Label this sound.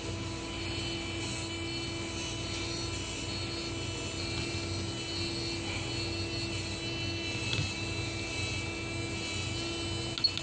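winch motor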